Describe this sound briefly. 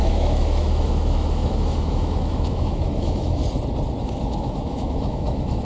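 Yamaha FZS V3 motorcycle running with wind rushing over the camera microphone.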